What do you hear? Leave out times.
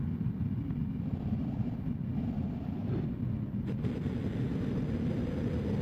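Harsh noise drone: a recorded track corrupted through a chain of effects pedals (KMA Cirrus, Subdecay Vitruvian Mod, Mastro Valvola LEM, OBNE Dark Star, EHX Stereo Memory Man) into a Boss RC-505 looper, a dense steady rumble with most of its weight low down.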